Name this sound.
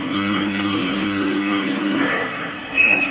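filling machine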